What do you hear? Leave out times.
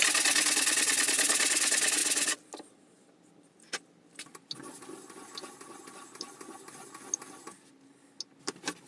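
A hand file rasping in quick strokes across the wooden body of a homemade router plane, in several bursts.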